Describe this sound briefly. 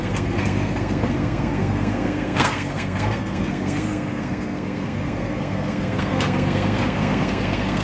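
Skid steer engine running steadily as the machine works a fork-mounted rake over soil and brush, with a few sharp knocks and clacks from the attachment and sticks.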